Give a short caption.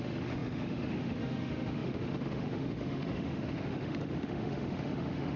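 Harley-Davidson Sportster Iron 883's air-cooled V-twin running at cruising speed through Vance & Hines aftermarket pipes, with wind rushing over the microphone.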